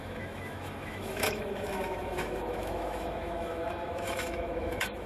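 Papers and lottery slips handled on a shop counter, with a sharp click about one and a half seconds in and a louder one near the end, over faint voices in the background.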